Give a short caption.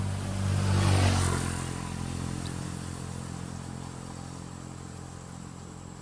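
A motor vehicle drives past.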